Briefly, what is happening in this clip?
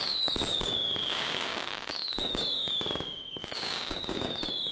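Fireworks cakes firing at once: a Zena Time of Glory crackling fan cake and two Muffler whistle-and-bang cakes.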